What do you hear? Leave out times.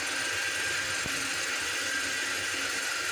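A steady hiss with a faint mechanical hum, and a couple of small pops, while a pot of beef nihari boils hard.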